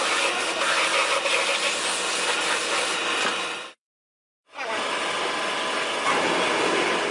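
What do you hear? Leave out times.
Compressed-air paint spray gun hissing steadily as it sprays paint onto an electric motor housing.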